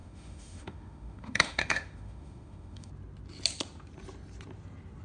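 Soldering tools being picked up and handled on a workbench: a quick cluster of sharp clicks and clatters about one and a half seconds in, then two more sharp clicks near four seconds.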